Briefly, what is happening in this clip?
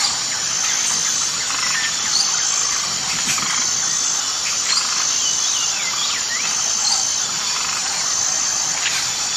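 Tropical forest ambience: birds chirping and calling over a steady chorus of insects, with a regularly pulsing high insect note throughout and fast buzzing trills coming in now and then.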